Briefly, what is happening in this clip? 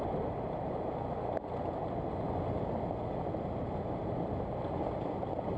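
Motorcycle riding at steady speed on a loose gravel road, heard from a camera on the bike: a constant rumble of engine, tyres on gravel and wind rushing over the microphone.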